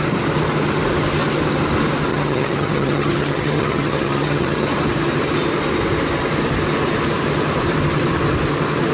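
Steady machine noise: an even rushing sound with a low, constant hum underneath, unchanging in level.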